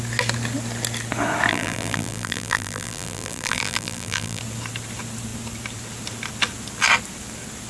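Small plastic and metal parts of a Daisy 340 BB pistol clicking and ticking as they are handled and pressed into place by hand: a sharp click about half a second in, then a few softer scattered clicks and a brief rustle.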